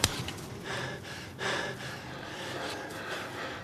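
Men breathing hard and gasping, out of breath after a brawl, with a single sharp click about a quarter of a second in.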